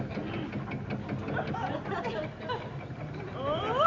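A steady, low engine hum with a quick ticking, and indistinct voices in the background from about halfway through.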